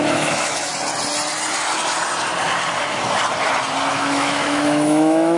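Car engine revving as the car slides sideways through a wet bend, over a steady rushing noise. The engine note climbs over the last couple of seconds as the car accelerates out.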